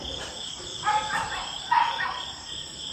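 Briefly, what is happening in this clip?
Tropical dawn ambience: a steady high insect trilling throughout, with roosters crowing in the distance and a run of short repeated animal calls.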